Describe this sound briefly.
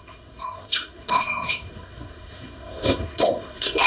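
Metal spoons and chopsticks clinking against ceramic bowls, several taps ringing briefly.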